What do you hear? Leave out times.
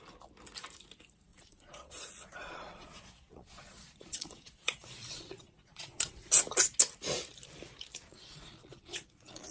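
Close-up eating sounds of two people eating a meal of rice, fish and raw red pepper by hand: irregular wet chewing and crunching.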